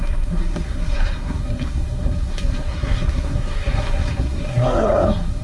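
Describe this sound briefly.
Steady wind rumble on the microphone with water washing against a plastic fishing kayak's hull.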